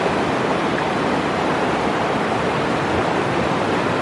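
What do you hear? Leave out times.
Shallow, fast mountain river rushing over rocks and boulders in whitewater rapids: a steady, unbroken roar of water.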